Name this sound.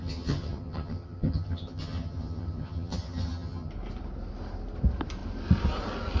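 footsteps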